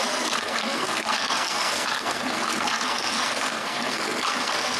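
Wet concrete and gravel tumbling and scraping inside the turning metal drum of a homemade mini concrete mixer, a steady gritty rattle that swells roughly once a second.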